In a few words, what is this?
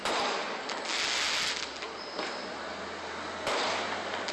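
fireworks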